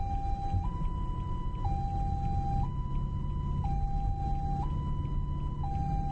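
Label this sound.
ambulance siren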